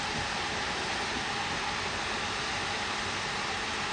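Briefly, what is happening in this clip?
A train running through a railway station: a steady rumble with wheel clicks over the rail joints and a steady whine.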